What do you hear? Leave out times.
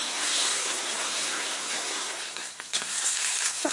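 Spicy lamb braise cooking in a lidded wok, a steady sizzling hiss.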